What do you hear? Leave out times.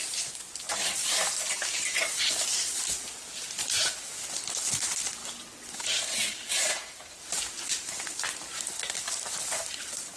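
Samurai pole pruning saw cutting a pine branch.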